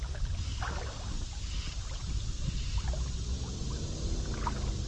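River current rippling and lapping close by, over a steady low rumble, with a few faint ticks.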